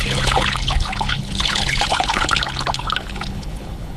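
Water trickling and splashing into a plastic bucket as a soaked sponge is squeezed out by hand. The splashing thins out and fades near the end.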